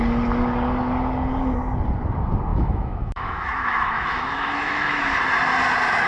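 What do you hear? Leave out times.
The twin-turbo inline-six of a BMW M2 G87 running under load, its note rising steadily.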